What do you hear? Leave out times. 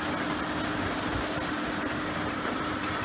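John Deere tractor running steadily under load as it drives a PTO-driven Gramegna crankshaft spading machine through the soil, with a faint steady whine over the engine.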